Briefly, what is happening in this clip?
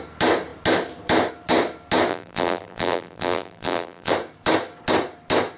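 A chisel chopping into a wooden stick with a few irregular sharp knocks.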